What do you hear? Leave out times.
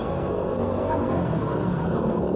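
Busy city street traffic.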